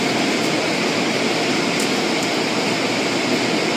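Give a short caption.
Steady rushing hiss of car wash machinery, water spray and blowers running without a break, with a few faint ticks.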